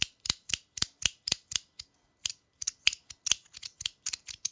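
Compoform V3 fidget being clicked in the hand: sharp clacks about four a second, then after a short pause a quicker, uneven run of clicks.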